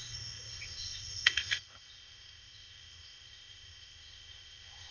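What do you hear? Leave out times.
Insects chirping steadily.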